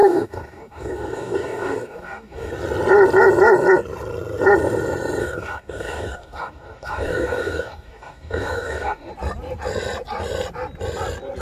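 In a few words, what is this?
dog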